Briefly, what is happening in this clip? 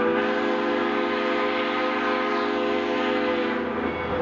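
Steam whistle of a narrow-gauge 2-6-2 steam locomotive sounding three blasts, long, short, long, each a chord of several tones.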